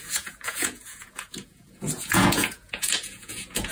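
Lined notebook paper being folded in half and creased flat by hand: a few short rustles and scrapes of paper against the tabletop, the loudest about two and a half seconds in.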